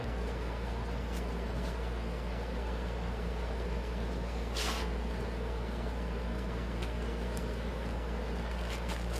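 A steady low hum that comes on just after the start, under the rustle of a dog nosing into a fabric purse, loudest as one brief rustle about five seconds in, with a few faint clicks near the end.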